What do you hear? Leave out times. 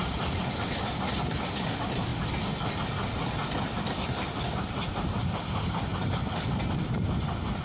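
Steam locomotive working past with a quick, even beat from its chimney exhaust.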